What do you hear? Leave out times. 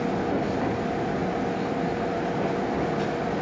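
Electric commuter train running, heard from just behind the cab: a steady wheel-on-rail rumble with a held hum of a few tones from the traction equipment, and an occasional single click from the wheels.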